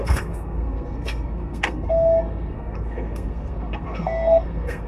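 Two short, identical beeps about two seconds apart from a Hong Kong tram's Octopus fare reader, the sign of passengers tapping their cards to pay as they leave by the front door. A sharp knock comes right at the start, with a steady low hum and scattered clicks underneath.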